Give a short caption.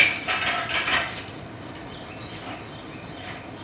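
Metal clanking from a steel engine hoist and its chain-hung engine block being handled.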